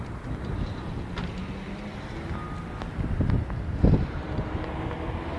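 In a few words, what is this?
traffic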